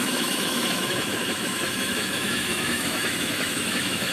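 The two small twin steam engines of a homemade steam donkey logging yarder running slowly under steam, with their cylinder drain cocks closed: a steady, rapid mechanical clatter and chuff.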